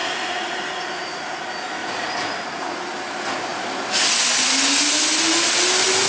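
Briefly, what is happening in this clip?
Hanshin 5001-series 'Jet Car' electric train pulling away and accelerating hard, its motor whine climbing steadily in pitch as it runs past.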